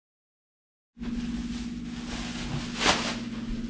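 Dead silence for about the first second, then quiet indoor room tone with a steady low electrical hum, and a brief soft noise about three seconds in.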